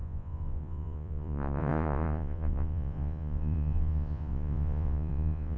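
Paragliding variometer beeping in short repeated tones whose pitch shifts from beep to beep, the audio signal of lift, over a steady low rush of wind on the microphone. About one and a half seconds in there is a brief burst of louder rushing noise.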